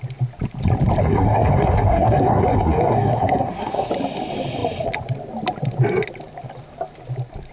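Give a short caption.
Underwater sound of a scuba diver breathing.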